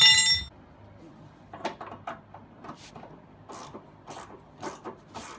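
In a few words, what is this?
ratchet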